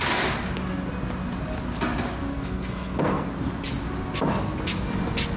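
A short hiss at the start, then two heavy thuds about a second apart near the middle, with light clicks around them: the Mazda RX-8's front end being pushed down so its newly fitted coilover springs settle after the lift is lowered.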